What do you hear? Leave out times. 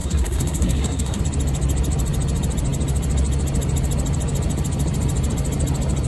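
Tour helicopter's engine and rotor drone heard from inside the cabin: a loud, steady low hum that does not change.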